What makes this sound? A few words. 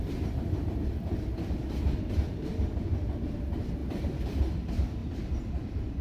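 subway train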